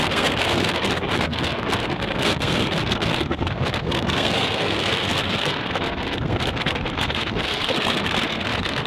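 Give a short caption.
Wind blasting on the microphone atop a moving BTR-80 armoured personnel carrier, with the vehicle's engine and tyre noise underneath; a loud, steady rush throughout.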